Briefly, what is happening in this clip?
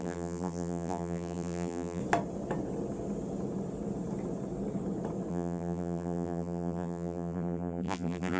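Krupuk cracker frying in a pot of oil and being lifted out with a metal skimmer: a steady low hum with a few light clicks of the skimmer against the pot.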